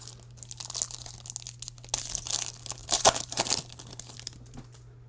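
Foil wrapper of a Crown Royale hockey card pack being torn open and crumpled by hand: a rapid crackling, loudest in the middle, dying away about four and a half seconds in.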